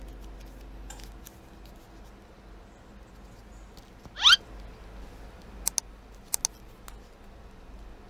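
Origami paper being handled and creased by hand: light paper clicks and crackles, with one loud rising squeak about halfway through and a few sharp crackles a little after it.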